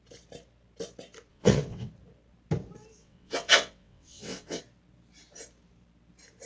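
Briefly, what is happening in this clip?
A nearly empty squeeze bottle of lotion, held upside down and squeezed, sputters air and lotion out of its nozzle in short irregular spurts, a few of them loud.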